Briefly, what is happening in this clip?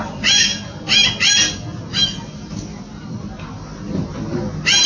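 Young long-tailed macaque screaming in distress while an adult grips it. The high-pitched cries come in short bursts.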